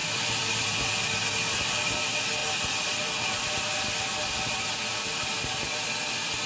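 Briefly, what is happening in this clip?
Sawmill band saw running steadily and cutting through a squared hardwood timber, a constant high hiss over a steady machine hum.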